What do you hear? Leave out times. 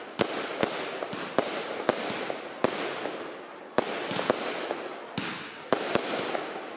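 Fireworks display.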